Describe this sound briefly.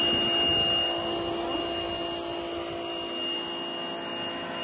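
Spear & Jackson 2200 W electric pressure washer running under load, its motor and pump giving a steady whine while the water jet sprays hard onto paving slabs.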